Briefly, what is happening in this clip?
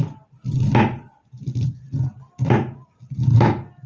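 Kitchen knife stripping the kernels off fresh ears of corn (desgranando elote).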